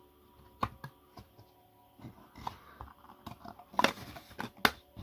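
Light clicks and taps of thin laser-cut plywood kit parts being handled and pressed together, with a sharp click about a second in and two louder knocks near the end.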